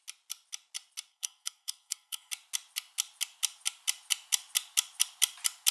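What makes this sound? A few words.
timer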